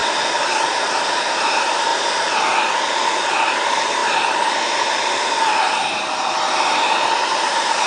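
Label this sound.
hair dryer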